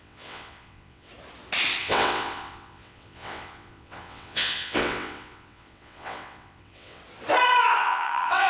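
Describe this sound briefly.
Taekwondo poomsae (Taegeuk 7) performed solo.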